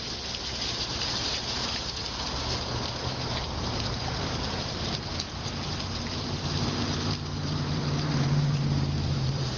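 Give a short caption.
Small waterfall splashing steadily into a stone pool.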